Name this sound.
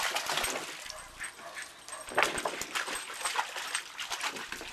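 water splashing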